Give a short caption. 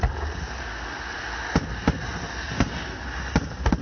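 Fireworks display.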